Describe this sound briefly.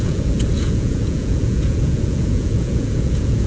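Steady low rumble of a small rocky stream's rapids running over rocks, with a few faint clicks scattered through.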